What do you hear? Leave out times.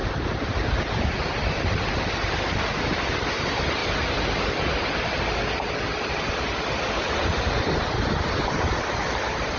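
Steady rush of water pouring from inlet pipes into concrete trout-farm raceways. Wind buffets the microphone now and then.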